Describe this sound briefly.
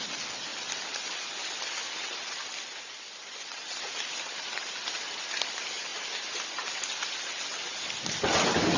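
Steady rain with rolling thunder.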